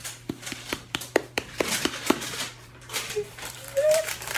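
A plastic bottle of glitter glue being squeezed out by hand: small clicks and crackles of the bottle, growing into a louder sputtering squirt near the end with a brief squeak.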